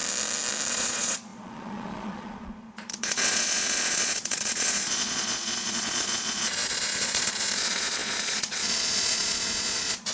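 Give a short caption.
Wire-feed welder arc sizzling steadily as it welds a steel floor pan into a go-kart frame.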